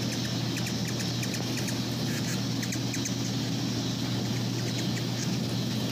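Hummingbirds giving quick series of high, sharp chip notes in the first half, over a steady low hum.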